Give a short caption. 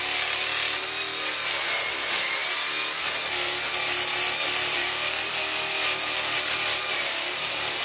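A handheld power tool spins a 120-grit hook-and-loop sanding disc against jujube wood: a steady motor whine with the abrasive scuffing over the grain.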